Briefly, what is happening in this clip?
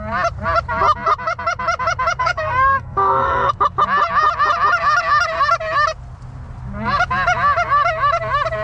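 Goose calls blown hard and fast: rapid strings of Canada goose clucks and honks in several bursts.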